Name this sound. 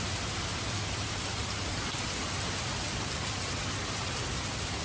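thunderstorm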